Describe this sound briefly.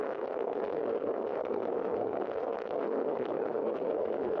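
A steady, even rush of wind and road noise picked up by a camera on a moving bicycle, with no separate knocks or passing events.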